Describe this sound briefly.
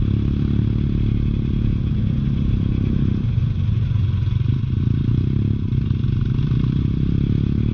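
BOSUER 250cc dirt bike's single-cylinder four-stroke engine running under way, its pitch rising and falling again and again as the throttle opens and closes.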